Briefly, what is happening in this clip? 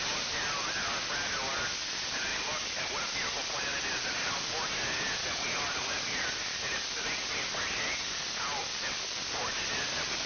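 Narrow-FM receiver static from the ISS voice downlink on 145.800 MHz with the signal weak.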